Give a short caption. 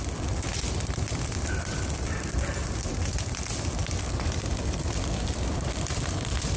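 Burn-pile fire crackling and popping: irregular sharp pops over a steady low rumble of flame.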